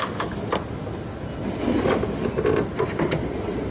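A few faint clicks and light rustling from hands handling and seating a plastic EVAP purge valve in a car engine bay, with a pair of sharper clicks near the end.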